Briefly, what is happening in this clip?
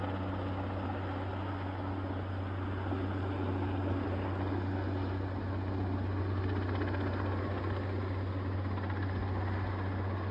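Sikorsky S-76 helicopter's twin turbine engines and rotors running steadily as it hovers with a sling load on a long line, growing slowly louder.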